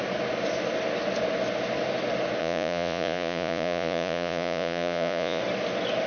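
Steady background hum and hiss, like a fan running, with a few faint light ticks.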